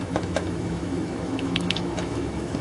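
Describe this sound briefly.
Silicone spatula stirring and folding a thick, wet slime mixture in a glass bowl, with a few sharp clicks of the spatula against the glass.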